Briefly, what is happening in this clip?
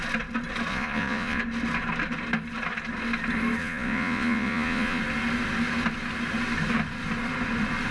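Formula Offroad buggy's engine held at high, steady revs under load as it climbs a steep dirt bank, with scattered knocks from dirt and stones flying around the car.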